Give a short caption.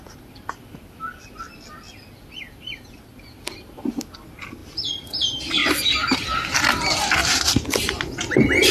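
Birds chirping, with a handful of sharp knocks and thunks from the car's doors and interior being handled. The knocks are the loudest sounds.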